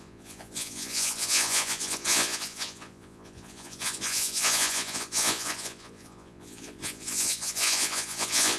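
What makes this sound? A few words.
foil wrapper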